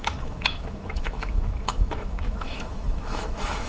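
Close-miked eating: wet chewing clicks and smacks, then near the end a longer rasping slurp as a mouthful of shredded, noodle-like strands is sucked in.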